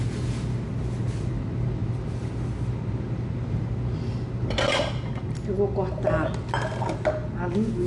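Kitchen clatter of pots and metal utensils being handled, with a loud clang about four and a half seconds in and several sharp clinks after it, over a steady low hum.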